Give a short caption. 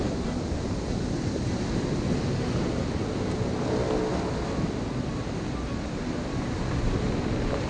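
Ocean surf breaking and washing up the beach in foam, with wind buffeting the microphone.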